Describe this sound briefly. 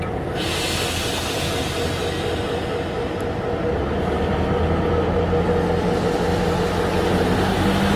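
Diesel locomotive engine running with a steady, even hum and low throb.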